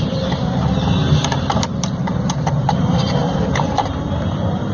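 Sharp metallic clicks of pliers working the gear-oil dipstick on a Maruti 800's transmission, about nine of them, the loudest about four seconds in. A steady low engine hum runs underneath.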